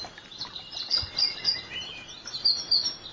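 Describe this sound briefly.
Birds singing.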